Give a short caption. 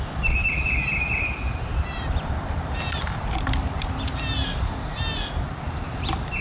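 Wild birds calling.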